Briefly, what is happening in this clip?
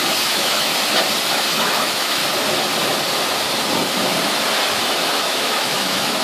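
High-pressure washer spraying water: a loud, steady hiss of the jet with water spattering on the wet seats and metal floor of the vehicle's interior.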